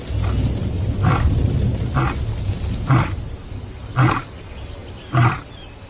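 Lion roaring: a low rumbling roar followed by a run of about five short, deep grunts, roughly one a second.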